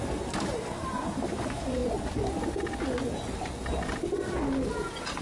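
Domestic pigeons cooing faintly, with a sharp click about half a second in and another near the end.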